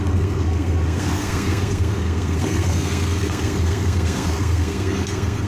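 Steady low mechanical hum with a hiss over it, in a kitchen during stir-frying, with one light metallic tick about four and a half seconds in.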